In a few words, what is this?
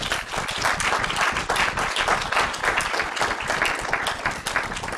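applause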